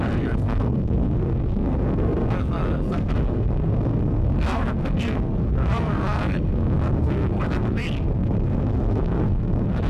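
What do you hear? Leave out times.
Loud, near-constant wind buffeting on a helmet-mounted microphone at road speed. Beneath it runs the Yamaha WR450F dirt bike's single-cylinder four-stroke engine.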